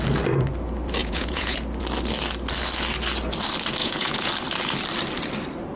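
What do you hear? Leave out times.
Aluminium foil crinkling in irregular bursts as foil collars are peeled off freshly baked burger buns.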